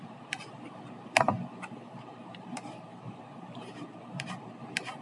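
Computer mouse clicks, about half a dozen scattered short clicks with one louder one about a second in, over faint room hiss.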